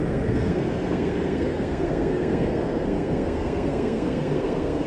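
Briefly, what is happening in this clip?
Ocean surf breaking and washing up a sandy beach in a steady rush, with wind buffeting the microphone.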